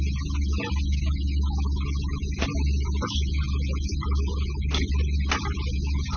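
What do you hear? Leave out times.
A steady low electrical hum, with faint scattered clicks and ticks over it.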